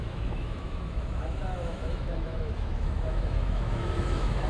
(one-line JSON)
{"title": "bangalor, karnataka, small street crossing", "date": "2011-02-15 15:32:00", "description": "traffic at a small street crossing in the early afternoon\ninternational city scapes - social ambiences, art spaces and topographic field recordings", "latitude": "12.91", "longitude": "77.59", "altitude": "920", "timezone": "Europe/Berlin"}